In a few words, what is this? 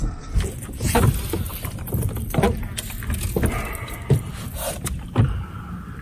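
boat deck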